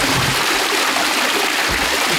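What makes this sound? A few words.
falling water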